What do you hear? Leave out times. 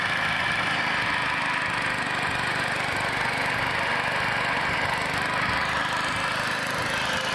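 The restored Mott hammer knife (flail) mower's Clinton gas engine running steadily, with no change in speed.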